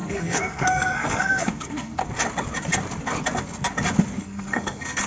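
A rooster crowing once, about a second in, over the steady hum and constant rattling of a three-wheeler auto-rickshaw jolting along a dirt road.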